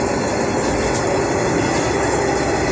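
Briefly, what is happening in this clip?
Shigaraki Kohgen Railway SKR401 diesel railcar running along the line, heard inside the car: a steady diesel engine drone under wheel-on-rail rumble, with a few faint clicks from the track.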